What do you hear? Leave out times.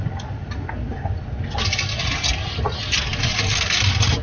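Low steady rumble of a vehicle heard from inside the cab.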